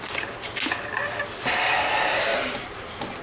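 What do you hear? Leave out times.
Hands handling small craft supplies on a table: a scattered series of sharp clicks and taps of small hard objects, with a few longer rustling stretches.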